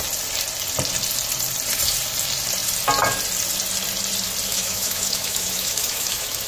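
Flour-and-egg-coated eggplant slices frying in vegetable oil in a pan, with a steady sizzle. Wooden spatula and fork knock against the pan a few times as the slices are turned, most sharply at the start and about three seconds in.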